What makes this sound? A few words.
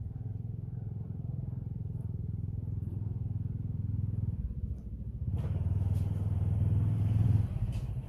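engine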